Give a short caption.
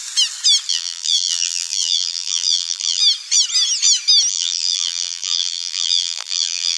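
White-backed stilts calling: quick runs of short, sharp, yapping notes.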